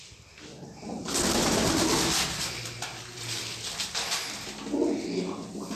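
Domestic fancy pigeons cooing in a small loft room, with a loud rustling burst about one and a half seconds in.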